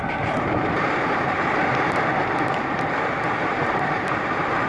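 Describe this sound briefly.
Thundercat inflatable race boat under way at speed: its outboard engine running hard.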